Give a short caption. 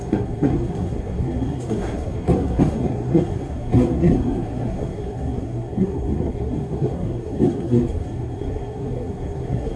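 Inside a JR 205 series 5000-subseries electric commuter train running along the line.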